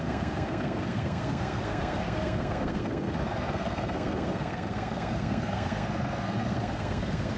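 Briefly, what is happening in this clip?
Helicopter turbine engines and rotor running steadily during takeoff and hover, with a steady high whine over the rotor noise.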